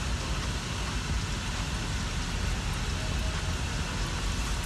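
Steady road and engine noise of a moving car heard inside its cabin, a constant low rumble.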